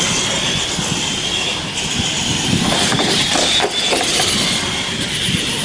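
R/C monster trucks racing on a concrete floor: a steady high whine from their motors and gears that rises briefly about three and a half seconds in, over tyre noise, with a few sharp knocks.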